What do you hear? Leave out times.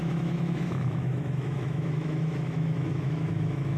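A motor vehicle's engine and tyres drone steadily while driving through a road tunnel.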